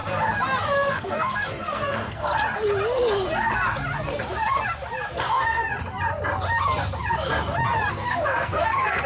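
Playground background of overlapping children's voices: many short calls, squeals and shouts, none standing out above the rest.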